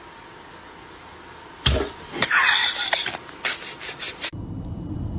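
A sudden loud smack about two seconds in, followed by a couple of seconds of short, sharp, noisy bursts. About four and a half seconds in, these give way abruptly to a steady low rumble of street noise.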